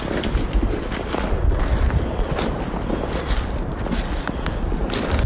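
Footsteps through dry fallen leaves on a forest floor, an irregular series of rustling steps, with low thumps near the end.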